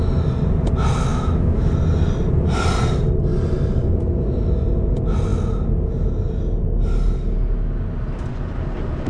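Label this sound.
breathing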